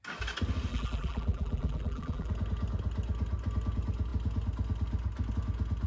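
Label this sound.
motorcycle engine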